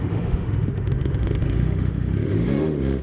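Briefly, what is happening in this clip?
Modified car engines revved in short blips as the cars pull away, the pitch rising and dropping back several times, with sharp cracks in between.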